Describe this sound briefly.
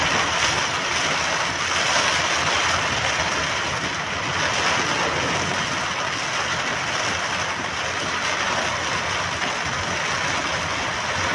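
Car driving on a wet road in rain, heard from inside the cabin: a steady hiss of tyres on wet asphalt over the engine's low hum.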